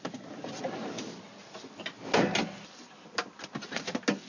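Campervan cab seat being swivelled round on its turntable base: one loud clunk about halfway through, then several lighter clicks and knocks.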